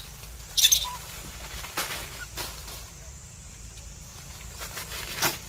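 A young macaque's hands and feet scratching and scrabbling on tree bark as it climbs, a few short scrapes in near silence, the loudest about a second in.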